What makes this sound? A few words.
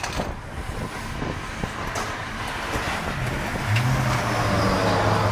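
race car engine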